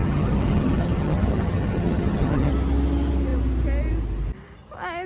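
Passenger train running, heard from inside the carriage: a loud, steady rumble and rushing noise with a faint motor whine. It cuts off suddenly about four and a half seconds in.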